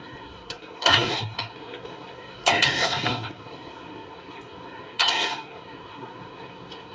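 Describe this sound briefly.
Metal spatula scraping and clinking against a metal wok as chopped ridge gourd is stirred.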